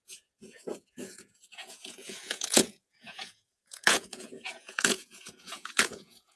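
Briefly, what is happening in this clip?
Plastic wrapping crinkling and rustling in irregular bursts as a new folding camping table is pulled from its carry bag and unwrapped, with a few sharp clicks and knocks.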